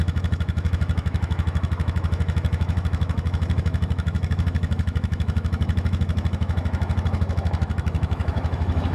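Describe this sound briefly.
The single-cylinder four-stroke engine of a 1996 Polaris Sportsman 500 ATV running at a steady idle, with an even, rapid exhaust pulse.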